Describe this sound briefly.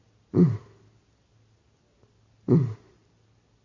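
An ill elderly woman moaning on each breath out.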